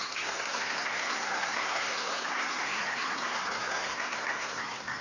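Audience applauding, starting suddenly and beginning to die away near the end.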